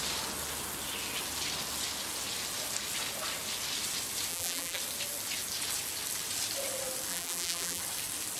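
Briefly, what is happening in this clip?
Garden hose with a spray nozzle jetting water onto brick paving: a steady hiss of spray striking the wet bricks.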